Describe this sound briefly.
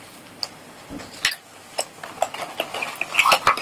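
Stiff cardstock box being folded and pressed shut by hand.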